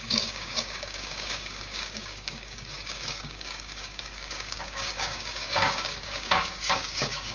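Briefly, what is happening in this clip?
Flour being shaken from a plastic bag into a plastic mixing bowl.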